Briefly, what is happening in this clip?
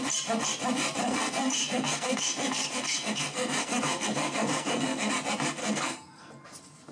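Japanese-style pull saw cutting wood by hand, trimming dovetail joints: two runs of quick, rapid strokes.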